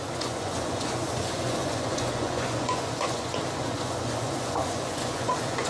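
Flat rice noodles, bean sprouts and prawns sizzling in a stainless steel wok while a wooden spatula stirs and turns them, with a few light knocks of the spatula against the pan.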